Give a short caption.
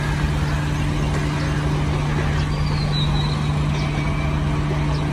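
Small hatchback car engines running steadily at low speed, a constant low hum. Birds call briefly a few times over it.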